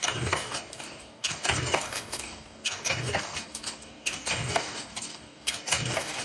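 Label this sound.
stamping press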